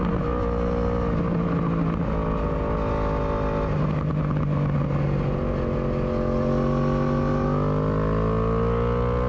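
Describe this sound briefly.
2018 Yamaha R1's crossplane inline-four through an Akrapovic Evolution exhaust, pulling up and rolling off through the gears. The pitch climbs and falls, with sudden steps at each gear change, several times over.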